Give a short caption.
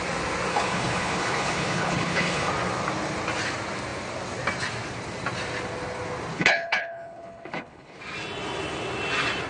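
Egg mixture sizzling on a large flat griddle while a metal spatula scrapes and chops across it, with sharp clacks of metal on metal every so often.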